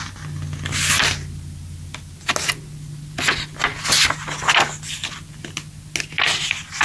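Pages of a paperback book being turned by hand, with several brief rustles and flicks of paper: one about a second in, then a cluster from about three seconds in to near the end.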